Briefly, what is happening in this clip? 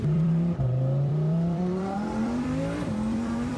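Twin-turbo Lamborghini Huracán V10 accelerating hard, heard from inside the cabin: the engine note climbs steadily through the gears and drops back at two upshifts.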